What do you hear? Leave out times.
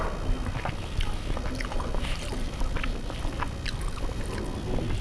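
Close-miked sounds of a person eating rice and mutton curry by hand: chewing with irregular wet mouth clicks and smacks, and a few louder bites.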